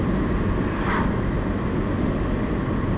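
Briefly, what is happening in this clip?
Steady engine and tyre rumble inside a moving car's cabin, with three brief sharp sounds at irregular intervals.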